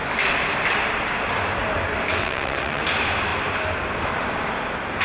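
Ice hockey play on a rink: a steady hiss of skates on the ice, broken by several sharp clacks of sticks and puck, the loudest near the end.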